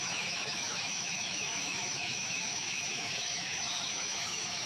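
Steady outdoor ambience: an even, high-pitched hiss of distant insects, with no distinct events.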